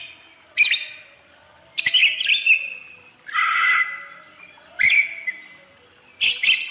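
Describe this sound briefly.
Budgerigars chattering and warbling: a fast, continuous run of short chirps, squeaks and clicks in clusters with brief gaps.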